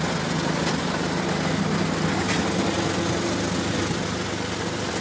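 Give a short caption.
Tomato washing and sizing machine running: a steady motor hum drives the conveyor, chains and rotating sizing rollers, with washer water rushing underneath.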